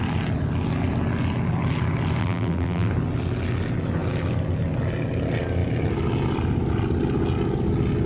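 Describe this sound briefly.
Propeller airplane piston engines running steadily.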